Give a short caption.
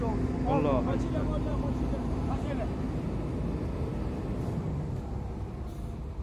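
A man talking over the steady engine drone of a Volvo ABG6870 asphalt paver working nearby.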